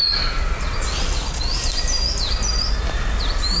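Small birds chirping in short, sliding notes over a steady low outdoor rumble.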